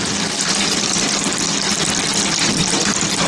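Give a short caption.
Whey pouring in a steady stream from a stainless steel pan into a steel tray of whey, splashing as it tops up the bath so the whey covers the cheese curd.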